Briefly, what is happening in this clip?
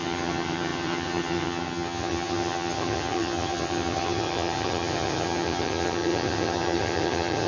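Autoterm 4D diesel air heater running at maximum output: a steady mechanical hum with a couple of steady tones.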